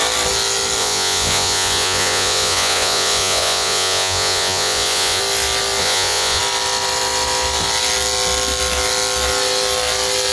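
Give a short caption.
Electric dog grooming clippers fitted with a #5 blade, running steadily with a constant hum as they clip a small dog's coat, with a few faint clicks.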